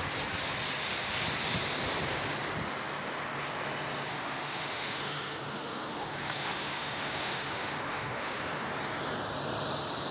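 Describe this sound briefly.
Pressure washer spraying water over a car's engine bay in a pre-rinse.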